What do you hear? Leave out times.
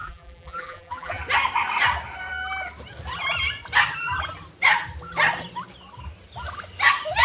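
Domestic turkeys gobbling over and over, in several bursts of quick rattling calls.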